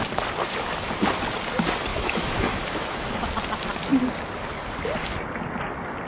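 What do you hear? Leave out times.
Steady rain falling on a flooded rice paddy, with a few sharp splashes of water.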